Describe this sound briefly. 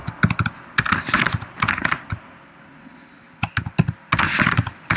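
Typing on a computer keyboard.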